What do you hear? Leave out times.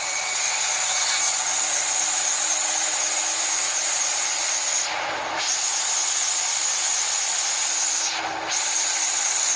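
Sawmill band saw running and ripping lengthwise through a log: a loud, steady whine with a bright high hiss.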